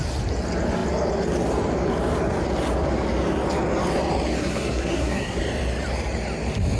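A steady distant engine drone that swells through the middle and fades toward the end, over a constant low rumble, with a brief bump about six and a half seconds in.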